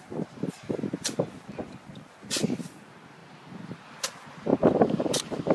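Plastic snow shovels scraping and scooping snow: a run of irregular short scrapes and crunches, with a few sharp clicks.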